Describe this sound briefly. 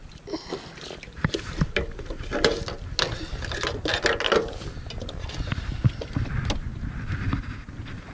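Wind buffeting the microphone in a steady low rumble, with a scattering of footsteps, knocks and clunks as someone walks on a dock and climbs aboard a small fishing boat.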